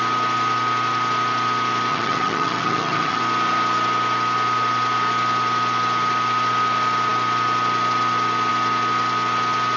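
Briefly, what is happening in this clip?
Milling machine spindle running steadily with a high, even whine while a drill bit bores a hole in a metal plate.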